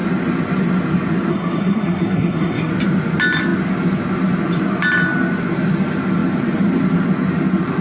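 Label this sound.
hammer and anvil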